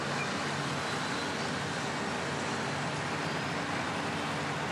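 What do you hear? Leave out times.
Several big diesel engines of vintage crawler bulldozers and motor scrapers working together under load: a loud, steady drone whose engine notes rise and fall.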